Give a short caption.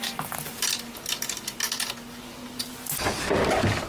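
A few light clicks.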